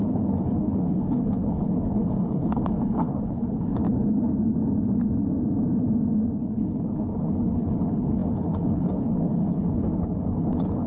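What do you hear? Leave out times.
Steady low rush of wind and road rumble on a bicycle-mounted camera's microphone while riding, with a few faint clicks and knocks scattered through it.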